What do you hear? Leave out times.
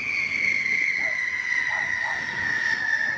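Fireworks display: scattered bangs of bursting shells.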